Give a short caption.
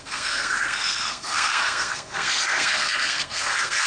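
Paper handling at a craft table: a few sharp crackles and scratches as tape backing is picked and peeled and the sheet of patterned paper is lifted.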